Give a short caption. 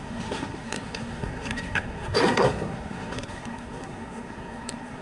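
Scattered small clicks and scrapes of a sharpened steel scorper working under the claws of a diamond ring.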